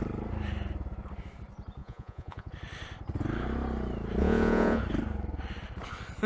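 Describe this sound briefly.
Honda Monkey 125's single-cylinder engine running at low revs with an even chugging beat.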